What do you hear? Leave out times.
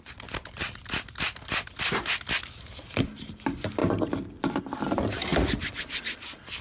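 Rapid scratchy rubbing and spritzing noises close to the microphone: hands at work with a spray bottle, wetting a freshly plugged tire puncture with soapy water as a leak check.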